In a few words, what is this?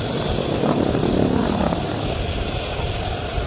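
helicopter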